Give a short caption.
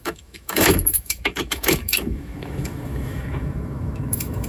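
A bunch of keys jangling as a key is pushed into a Fiat van's ignition lock and turned, giving a run of sharp metallic clicks and jingles.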